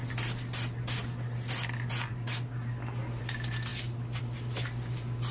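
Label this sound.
spray paint can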